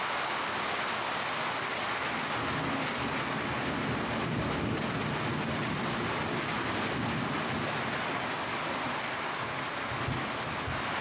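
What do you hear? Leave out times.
Steady rain on a corrugated roof, with water running and dripping off the eaves.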